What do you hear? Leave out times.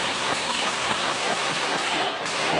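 Beretta 92 9mm pistol fired in rapid strings from a 75-round magazine, several long runs of fast shots with short pauses between, echoing loudly off the indoor range walls.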